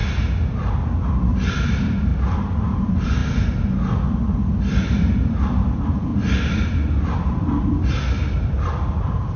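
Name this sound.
breathing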